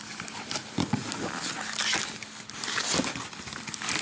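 Cardboard gift boxes being handled and opened: faint rustling of the cardboard and packing, with a few light knocks about one, two and three seconds in.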